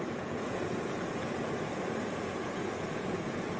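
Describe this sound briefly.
Shallow rocky stream flowing over stones below a small cascade: a steady, even rush of water.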